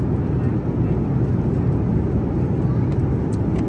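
Steady low roar of cabin noise inside a jet airliner in flight, with a few faint light clicks near the end.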